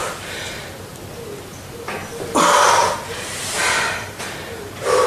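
A woman breathing hard and forcefully from the exertion of sumo deadlifts with a sandbag: about four sharp breaths, the loudest about two and a half seconds in.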